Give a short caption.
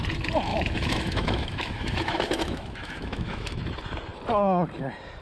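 Mountain bike tyres and frame rattling over rough dirt singletrack, with frequent knocks, under steady wind buffeting on the action camera's microphone.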